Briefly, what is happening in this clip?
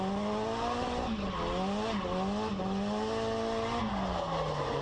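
Drift car's engine held high in the rev range, its pitch swinging up and down again and again as the throttle is worked through the slides, with tyres squealing, heard from inside the cabin.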